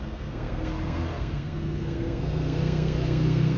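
A motor vehicle engine running, a steady low hum that grows louder toward the end.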